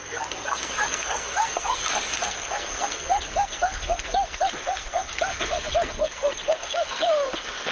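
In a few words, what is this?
animal calls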